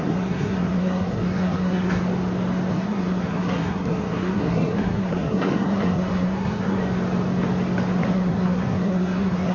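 A steady mechanical drone held at one constant low pitch, like a motor or engine running, with a few faint ticks.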